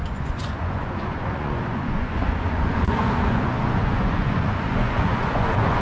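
Street traffic: the noise of a motor vehicle growing gradually louder.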